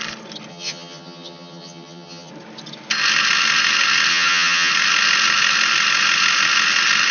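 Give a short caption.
Metal lathe running.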